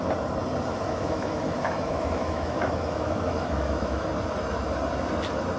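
MSR PocketRocket canister stove burning steadily, its burner hissing under a pot of water being heated, with a few faint clicks.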